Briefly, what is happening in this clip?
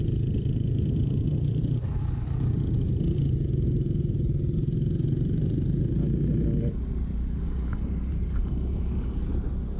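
Yamaha Mio Gravis scooter's single-cylinder engine running at riding speed, mixed with a heavy low rumble of wind and road noise. The sound shifts abruptly a few times.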